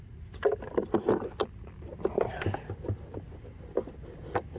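Hands handling an RC boat during a battery change: irregular clicks, knocks and small rattles of the hull, hatch and battery.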